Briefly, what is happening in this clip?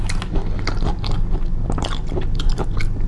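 Close-miked chewing and biting of shrimp: a dense run of irregular crunches and mouth clicks.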